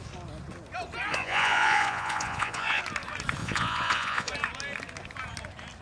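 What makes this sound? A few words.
baseball bat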